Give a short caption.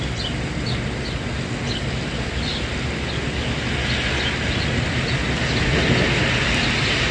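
Cars and vans passing on a rain-wet street: engines humming and tyres hissing on the wet road, coming and going over a steady background wash.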